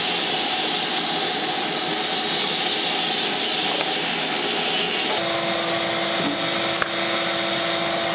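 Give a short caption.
Angle grinder with a wire cup brush scrubbing the bandsaw's metal table, running together with a shop vacuum whose hose pulls up the dust.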